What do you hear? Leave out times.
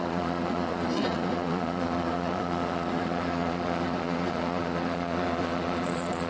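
A baby's clear plastic bead rattle giving a few scattered clicks as it is moved about in the baby's hands, over a steady room hum.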